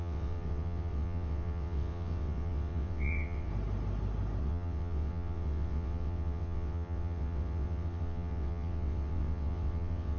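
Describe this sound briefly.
Class 43 HST power car's MTU diesel engine idling steadily with a deep rumble.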